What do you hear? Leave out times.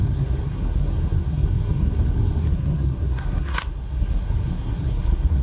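Steady low rumble of background noise.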